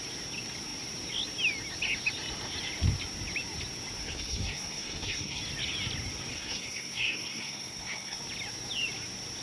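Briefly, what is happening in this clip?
Bird chorus: many short chirps and calls scattered throughout, over a steady high-pitched insect drone.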